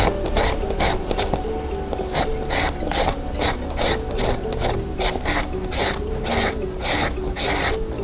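Young green papaya being shredded on a plastic julienne grater with metal blades: repeated rasping strokes at about three a second as the fruit is pushed over the blades.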